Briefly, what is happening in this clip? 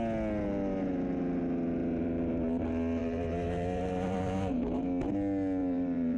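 Ducati Panigale V4 R World Superbike's V4 engine at race pace, heard from on board.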